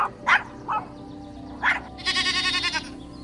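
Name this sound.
dog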